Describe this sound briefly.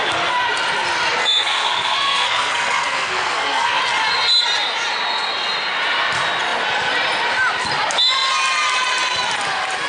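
Indoor volleyball game sound in a large sports hall: players and spectators calling and chattering throughout, with a few sharp smacks of the ball being hit.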